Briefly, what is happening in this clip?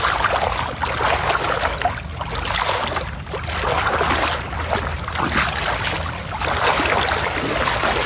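A person wading knee-deep through muddy floodwater.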